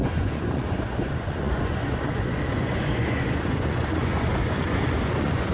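Wind noise on the microphone with a steady low rumble of travelling along a street.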